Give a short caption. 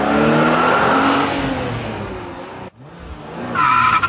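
A child imitating a racing car with his voice.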